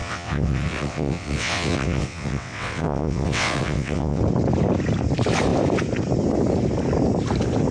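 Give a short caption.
Muddy paddy water splashing as a plastic bucket is repeatedly scooped and flung out.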